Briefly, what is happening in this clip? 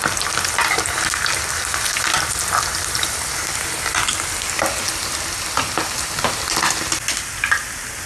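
Rohu fish steaks frying in hot oil in a pan: a sizzling hiss with frequent sharp pops and crackles.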